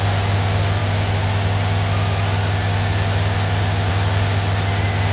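Steady electrical hum with hiss and no other sound: a gap in the recorded soundtrack where only the recording chain's mains hum is heard.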